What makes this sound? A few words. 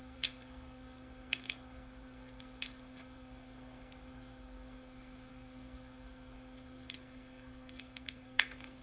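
snips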